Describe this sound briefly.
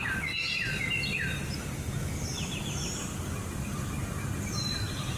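Songbirds singing in the woods after rain.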